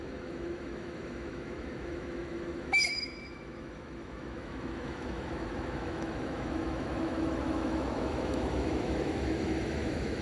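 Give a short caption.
A train moving through a station, its low rumble and steady hum growing louder and slowly rising in pitch.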